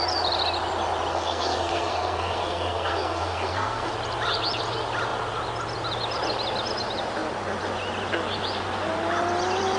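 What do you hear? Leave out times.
Songbirds singing in a dawn chorus: many short, overlapping high trills and chirps over a steady hiss, with a faint low hum underneath.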